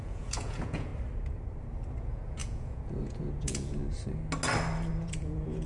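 Metal clinks and light knocks from a refrigeration flaring tool being handled: the steel flaring bar and yoke clattering as the copper tube is clamped and the yoke is fitted. The loudest knock comes about four and a half seconds in.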